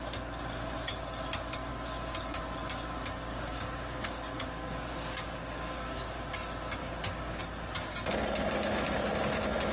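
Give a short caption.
Heavy diesel engine of a tracked drainage tile plow running steadily under load, with a stream of sharp clicks and rattles.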